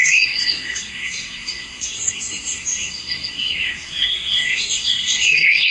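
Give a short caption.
Wild birds chirping and singing, many short notes and quick rising and falling phrases overlapping, over a faint steady background hiss.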